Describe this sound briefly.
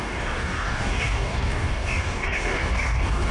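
Birds calling outdoors: a few short calls scattered through.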